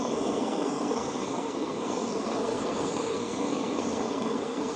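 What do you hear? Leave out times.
Hand-held propane torch burning with a steady hiss while it is played over the fuel injector area and intake of a small air-cooled diesel engine, preheating it for a cold start.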